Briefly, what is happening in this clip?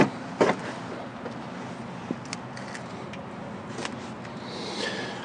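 Knocks and clunks from the cab of a Polaris RZR XP 1000 side-by-side as someone climbs out.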